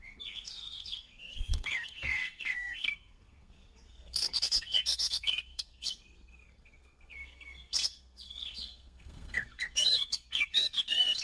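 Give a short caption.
Oriental magpie-robin (kacer) singing: loud bursts of quickly varying whistled notes mixed with rapid clicking chatter, broken by short pauses.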